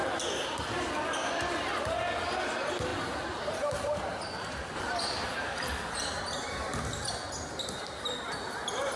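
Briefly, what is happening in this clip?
Basketball game in a gymnasium: a basketball bouncing on the hardwood floor amid crowd voices, the sound echoing in the large hall.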